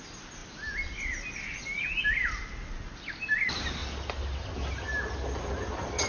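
Small birds chirping and calling in short, rising and falling notes over faint outdoor background noise. About three and a half seconds in, a low steady hum comes in underneath.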